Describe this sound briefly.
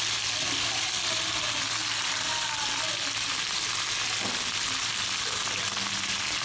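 Vegetables sizzling in hot oil in a frying pan as they are stir-fried with a wooden spatula.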